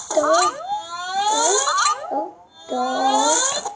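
A high, squeaky voice sliding up and down in three long, drawn-out squeals, the last held on a steadier pitch.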